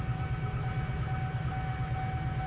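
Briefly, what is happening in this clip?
A train's diesel engine running steadily close by, a loud low rumble.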